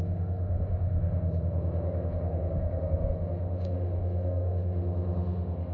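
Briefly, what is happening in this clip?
Boat engine idling steadily, a low even hum with a regular pulse.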